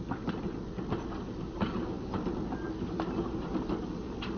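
Railroad freight cars rolling along the track: a low, steady rumble with irregular sharp clicks and knocks from the wheels.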